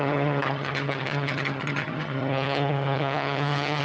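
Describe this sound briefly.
A pack of small tuner-class race cars running together on a short oval, their engines revving. The engine notes climb and sink and the sound swells and fades as the pack passes.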